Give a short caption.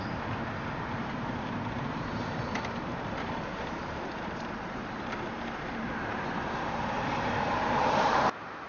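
Ride noise inside a moving city bus: a steady engine hum and road rumble.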